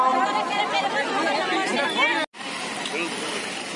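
A voice chanting a Sanskrit verse to Hanuman in long held, wavering notes. About two and a half seconds in, it cuts off abruptly and gives way to outdoor crowd chatter and street noise.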